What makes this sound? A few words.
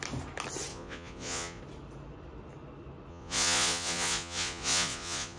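paper rustling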